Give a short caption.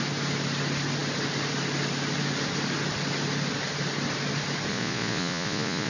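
Motorboat engine running at a steady pitch, under a loud, even rush of water and wind from the boat's wake.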